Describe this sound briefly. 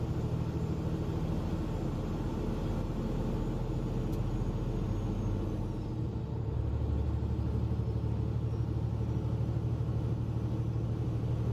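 Semi truck's diesel engine running at highway cruising speed, heard from inside the cab: a loud, steady low drone whose pitch shifts slightly a few times.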